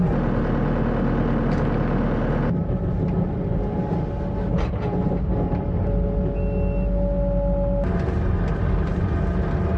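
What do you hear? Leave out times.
Skid-steer loader's diesel engine running steadily.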